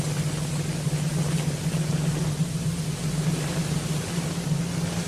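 Steady low engine drone of a vehicle driving on a wet road, with an even hiss of heavy rain and tyre spray.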